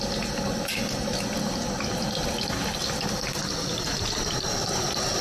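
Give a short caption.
Plantain slices frying in a pan of hot oil: a steady sizzle with many small crackles and pops.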